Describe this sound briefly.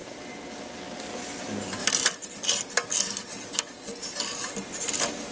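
Hands handling a fiber optic illuminator's metal case and turning its intensity knob: scattered rubbing and small clicks.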